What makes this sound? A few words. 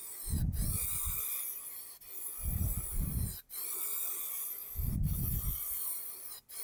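spray can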